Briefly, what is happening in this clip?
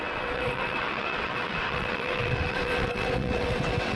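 A twin-engine business jet's turbofans whine as it comes in low on approach. The sound grows louder and drops in pitch as the jet passes overhead, with gusts of wind buffeting the microphone.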